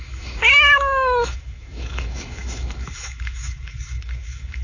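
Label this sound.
cat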